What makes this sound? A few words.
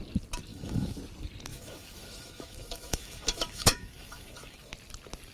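campfire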